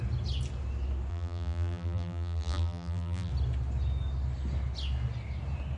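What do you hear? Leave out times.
Small birds chirping in quick, falling notes, with a few short whistled calls, over a steady low rumble.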